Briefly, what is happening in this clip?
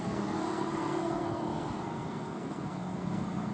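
Diesel locomotive engine running steadily as a passenger train pulls slowly into the station.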